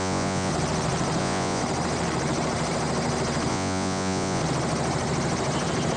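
Light two-bladed helicopter running on the ground with its rotors turning, a steady, unbroken engine and rotor sound.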